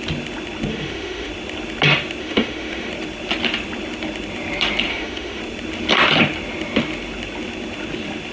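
Tarot cards and their deck box handled on a table: a few scattered sharp knocks and clatters with light card shuffling between them, the loudest knock a little under two seconds in and another a few seconds later.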